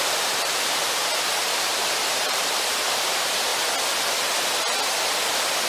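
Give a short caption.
Steady, even rush of the Brooks River's flowing water.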